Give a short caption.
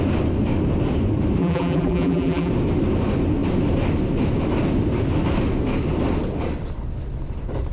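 Running noise of a limited express train travelling at speed: a steady rumble with occasional clicks of the wheels over rail joints.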